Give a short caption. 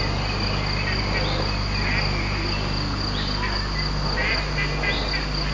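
Crickets chirping in a steady, evenly pulsing high trill over a low, steady hum.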